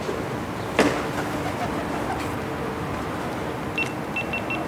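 Steady outdoor background noise, broken by a sharp crack about half a second in and another sharp click near the end. Just before the second click there is a short run of quick, high beeps.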